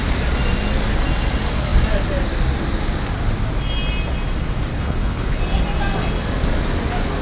Taipei, Taiwan - Traffic noise
Traffic noise, Sony PCM D50 + Soundman OKM II